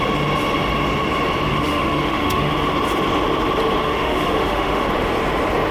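Steady low rumble of a metro station, with a thin whine at several pitches that weakens toward the end.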